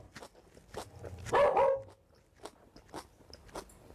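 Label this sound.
dog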